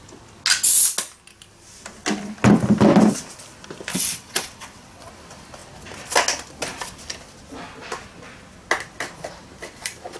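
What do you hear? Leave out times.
Irregular clicks, knocks and rattles of a pneumatic tacker being handled and loaded, with a small cardboard box of fasteners being opened.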